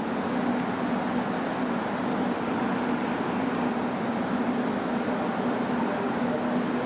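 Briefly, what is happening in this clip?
Korail 319000-series electric train standing at the platform, its rooftop air conditioning and auxiliary equipment running: a steady hum with a constant low tone.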